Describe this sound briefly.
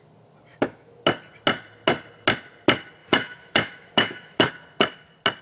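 Claw hammer driving nails into an oak pallet-wood trim board.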